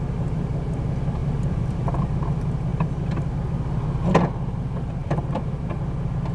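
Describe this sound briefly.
Fishing boat's engine running at a steady idle, a continuous low hum.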